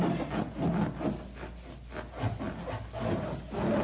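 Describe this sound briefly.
A golden retriever pressing and rubbing its head and mouth on a large rubber balloon.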